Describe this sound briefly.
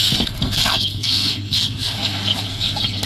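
Steel trowel scraping and tapping wet mortar onto hollow concrete blocks in short, repeated strokes. Birds chirp continuously in the background.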